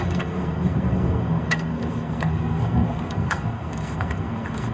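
A few sharp metallic clicks from a wrench working a bell housing bolt as it is turned down to draw the engine and transmission together, over a steady low hum.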